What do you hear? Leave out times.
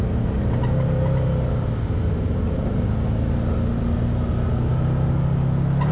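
Can-Am Maverick X3 side-by-side's turbocharged three-cylinder engine running steadily along a dirt trail, heard from the cab. Its pitch drops and climbs again a few times as the throttle is eased off and reopened.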